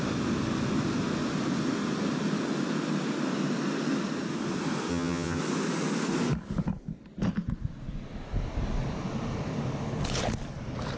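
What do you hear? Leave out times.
Steady rush of water pouring through a small dam spillway.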